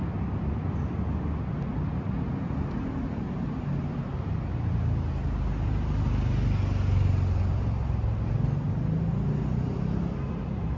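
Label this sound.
traffic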